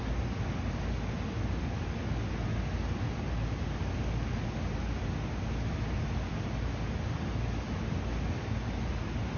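Steady low rumble of city background noise, an even hum and hiss with no distinct events.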